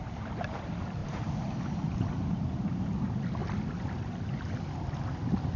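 Wind buffeting the microphone: a steady low rumble that cuts off suddenly near the end.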